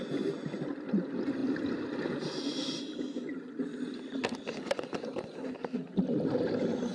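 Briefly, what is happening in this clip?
Scuba regulator breathing heard underwater: a continuous bubbling rumble.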